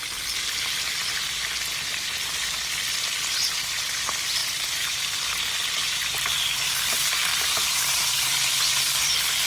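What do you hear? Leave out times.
Chicken pieces sizzling as they fry in a pot, stirred now and then with a wooden spoon.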